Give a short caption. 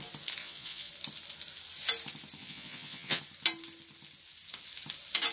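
Sardines sizzling in a little oil in a cast-iron skillet, pan-roasting rather than deep-frying.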